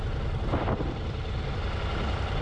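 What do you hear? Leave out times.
Honda parallel-twin motorcycle engine running steadily on the move, under a heavy, even low rumble of wind on the microphone.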